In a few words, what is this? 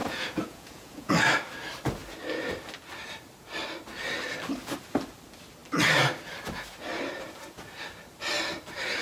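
breathing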